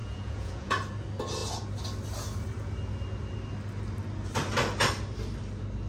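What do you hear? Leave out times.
A metal ladle stirring and scraping in a wok while food sizzles.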